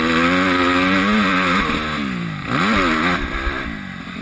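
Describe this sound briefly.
Motocross dirt bike engine under hard riding, its pitch climbing and dropping again and again as the rider opens the throttle and rolls off through the corners.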